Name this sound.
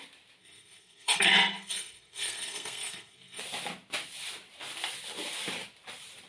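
countertop wiping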